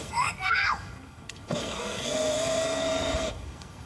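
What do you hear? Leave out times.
Electric drive motor of a battery-powered ride-on toy motorcycle whirring in two spurts, each switched on with a click.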